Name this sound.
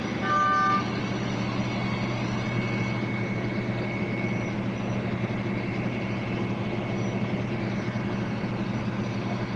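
truck engine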